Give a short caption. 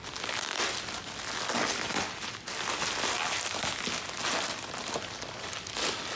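White plastic wrapping crinkling and rustling as it is worked off a graded comic slab.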